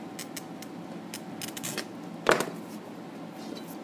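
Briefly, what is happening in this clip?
Sheet glass clinking and knocking sharply on the work table as it is handled, a handful of times, with a glass cutter scratching as it scores the glass.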